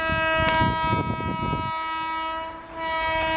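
Indian Railways electric locomotive horn: a long steady blast that cuts off about one and a half seconds in, then a second long blast starting about a second later, over a low train rumble.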